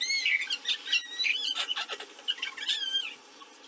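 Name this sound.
squeaks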